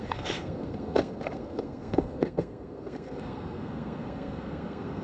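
A quick run of sharp knocks and clicks, about seven in two seconds, as hands and body bump the wooden pier railing and deck. Behind them runs a steady wash of wind and surf.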